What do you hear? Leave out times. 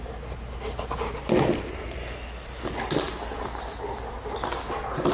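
K9 Cruiser hard plastic sliding dog toy being pushed about by a golden retriever's paws and nose, scraping and clattering on a tile floor.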